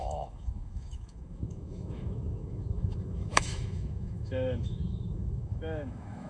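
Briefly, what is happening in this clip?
Golf irons striking balls off the tee.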